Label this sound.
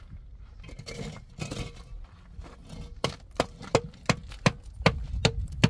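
concrete block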